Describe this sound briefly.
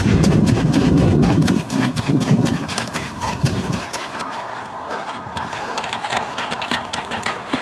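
Hoofbeats of a horse cantering under a rider on a soft, muddy sand arena.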